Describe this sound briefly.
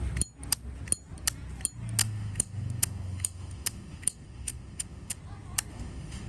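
Brass Zippo lighter's hinged lid being flipped open and snapped shut over and over.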